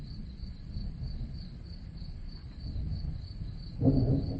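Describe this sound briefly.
Crickets chirping in a steady, even run over a continuous low rumble of distant thunder.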